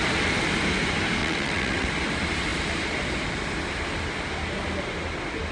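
Great Western Railway Class 150 diesel multiple unit moving away, its underfloor diesel engine and wheel noise growing gradually fainter as it recedes.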